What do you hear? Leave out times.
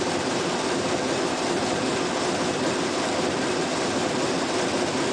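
Zipper-tape needle loom running at speed: a steady, fast mechanical clatter that never changes in level.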